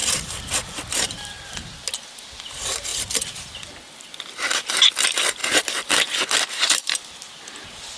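A fish being scaled against the fixed curved blade of a bonti: short, sharp rasping scrapes as the scales are stripped. The strokes are sparse at first, then come fast and loud from about four and a half to seven seconds in.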